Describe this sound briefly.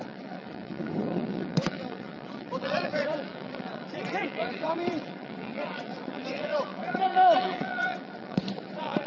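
Football players shouting and calling to one another across an outdoor pitch.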